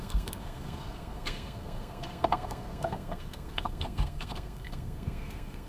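Light metallic clicks and taps from a Harley-Davidson WLC oil pump body being slid onto its mounting studs and seated against the crankcase, coming in small scattered clusters.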